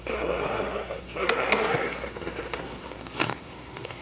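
Steam iron pressing a seam on a seam roll: faint soft hissing in three short stretches, then a light knock about three and a half seconds in as the iron is stood on its heel.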